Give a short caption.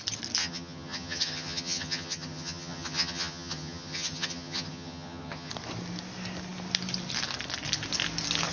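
Keys and a remote fob clicking and rattling in hand, with rustling handling noise over a faint steady low hum.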